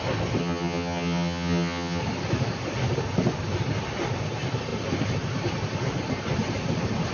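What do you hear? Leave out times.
Train running at speed, heard from inside a carriage by an open barred window: a steady rumble of wheels on the rails.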